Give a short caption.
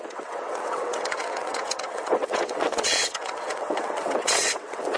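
Car front bumper being worked loose by hand: scraping and clicking as it is pulled at its mountings.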